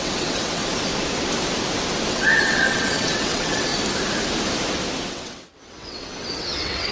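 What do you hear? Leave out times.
Added nature-ambience track.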